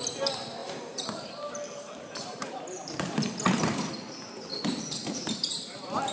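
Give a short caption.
Sounds of a basketball game in play in an echoing indoor gym: a basketball bouncing on a hardwood court, short high-pitched sneaker squeaks, and indistinct shouts from the players.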